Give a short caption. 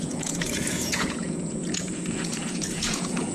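Water trickling and lapping around the hull of a small boat moving slowly along a creek, over a steady low hum.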